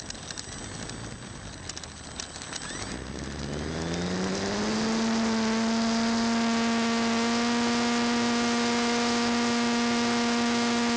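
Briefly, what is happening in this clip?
Rough wind-and-handling rumble.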